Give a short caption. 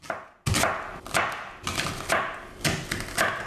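Kitchen knife slicing a sweet brown onion into half-moons on a plastic cutting board.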